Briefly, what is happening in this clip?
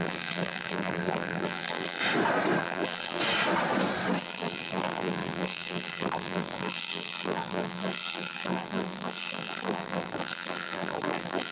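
Steam locomotive pulling a train away from a station: hissing steam and exhaust chuffs that quicken and grow louder as it approaches.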